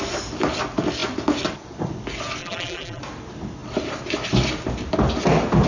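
A spoon stirring cake batter in a stainless steel bowl, clinking and scraping against the metal in irregular knocks that come thicker and louder near the end.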